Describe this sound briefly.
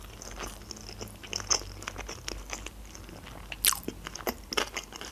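Close-miked chewing of a mouthful of sushi roll.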